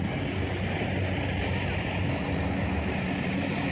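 Steady drone of a propeller aircraft's engine, holding an even pitch.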